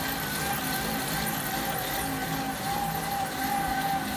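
Road bike pedalled on an indoor trainer, whirring with a steady high whine and a low hum that swells and fades.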